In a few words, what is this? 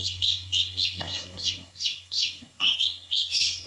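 chick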